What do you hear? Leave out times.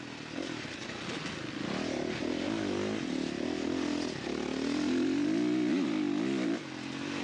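Off-road dirt bike engine revving hard under racing load, its pitch wavering up and down with the throttle.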